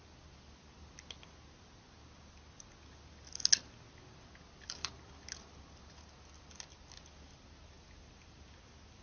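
Red fox chewing and crunching chicken bones: scattered, irregular crunches and clicks, the loudest cluster a little under four seconds in.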